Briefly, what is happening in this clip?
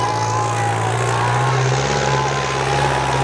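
New Holland tractor's diesel engine working hard under heavy load as it drags a disc harrow, a steady low drone holding one pitch.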